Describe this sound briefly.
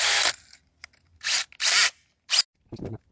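Cordless drill run in several short bursts.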